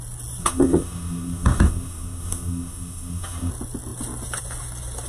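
A few light clicks and knocks from handling craft decorations on a work table, the loudest about two seconds in, with faint rustling, over a steady low electrical hum.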